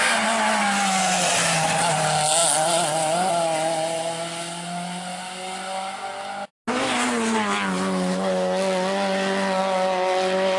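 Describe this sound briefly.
Rally cars being driven flat out on a tarmac stage, one after another, their engines revving high with the pitch rising and falling through gear changes and braking.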